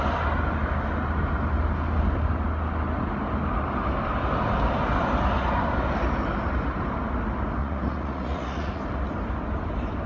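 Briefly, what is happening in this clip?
Steady road and engine noise heard from inside a moving car, a low rumble that swells louder a few times.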